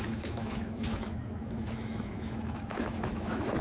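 Soft handling sounds of a leather backpack being opened and packed: a few light rustles and knocks, with a louder thump near the end, over a steady low hum.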